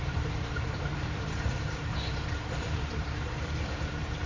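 Aquarium filter and aeration running: steady bubbling and trickling water over a low, even motor hum.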